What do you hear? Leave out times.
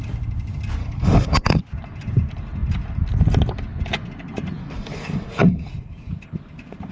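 Socket and drain plug being worked loose from the oil pan of a Polaris Sportsman 450 ATV: scattered metal clicks and knocks.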